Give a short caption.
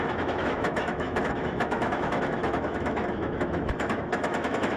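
Bolliger & Mabillard roller coaster chain lift clattering as the train is hauled up the lift hill, with a rapid, continuous clicking of the anti-rollback ratchet under the cars.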